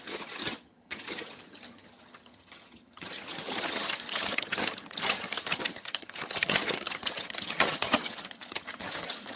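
Clear plastic bag around a bomber jacket crinkling and rustling as it is handled and worked open. It is fainter for the first few seconds, then a dense crackling from about three seconds in.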